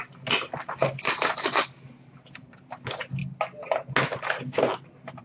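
A 2016-17 Upper Deck SP Game Used hockey card box being torn open by hand: irregular crinkling and tearing of its wrapping and cardboard, with a short pause about one and a half seconds in.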